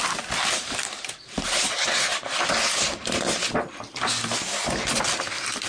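Paper rustling as a large picture book is handled and its page turned, with a few soft knocks among the rustle.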